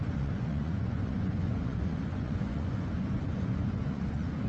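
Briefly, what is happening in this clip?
Steady low rushing of falling water from a waterfall.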